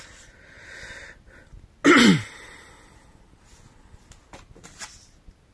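A person sneezes once about two seconds in: a short intake of breath, then a sharp explosive burst with the voice falling in pitch. Faint ticks and slides follow as thick cardboard cards are handled.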